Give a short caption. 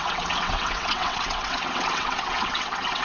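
Wort spraying from a copper sparge arm onto the grain bed in a cooler mash tun during recirculation (vorlauf): a steady splashing hiss.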